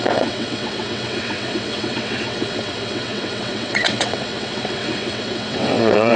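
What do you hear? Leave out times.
Steady hiss with a faint hum from an HHO (oxyhydrogen) torch flame playing on copper.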